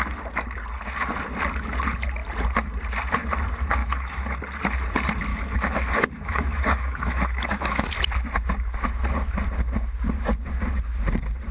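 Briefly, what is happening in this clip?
Wind rumbling on the microphone of a camera mounted on a stand-up paddleboard, with water rushing and splashing along the board as it rides the waves; a steady, loud noise.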